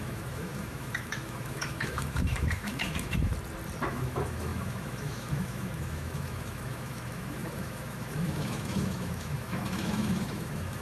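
Tap water running steadily into a sink while an African grey parrot bathes under it, with a flurry of sharp splashes from its wings flapping in the water between about a half and three and a half seconds in.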